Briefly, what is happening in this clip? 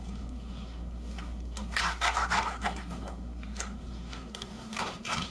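A knife and a serving spoon scraping and clinking against a glass baking dish as a tender slow-cooked whole chicken is pulled apart, in irregular scrapes and taps. A steady low hum runs underneath.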